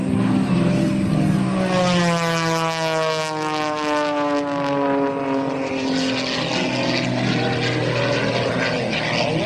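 Extra 300S aerobatic plane's six-cylinder piston engine and propeller droning overhead. Its pitch falls steadily for a few seconds from about one and a half seconds in, then settles into a noisier, steady drone.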